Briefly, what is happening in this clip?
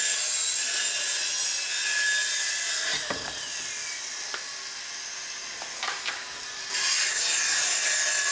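Bandsaw cutting through a plywood sheet: the blade runs steadily with a high whine, and the cutting noise gets louder in several stretches as the blade bites into the board, easing between cuts.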